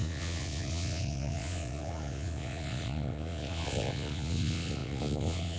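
Speedboat engine running at a steady pitch at speed, with water and wind rushing past the hull.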